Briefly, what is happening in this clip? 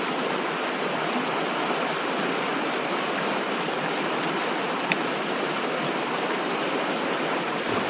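Shallow, rocky river flowing over stones: a steady rush of moving water.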